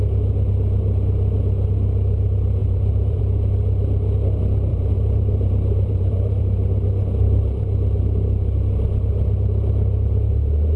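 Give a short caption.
Cessna 152's Lycoming O-235 four-cylinder engine and propeller running at low taxi power, heard inside the cockpit.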